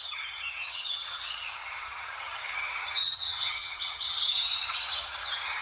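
Several songbirds singing at once, a chorus of short overlapping whistled phrases and chirps over a faint outdoor hiss, fading in at the start.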